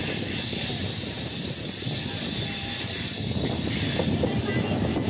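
Running noise of a passenger train heard from an open coach door while it rounds a curve: a steady dense rumble of wheels on rails mixed with rushing wind.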